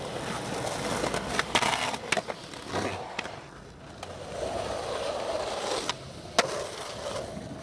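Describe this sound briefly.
Skateboard wheels rolling over concrete and asphalt, the rumble swelling and fading as the riders push and cruise, with several sharp clacks of the wooden deck popping and landing.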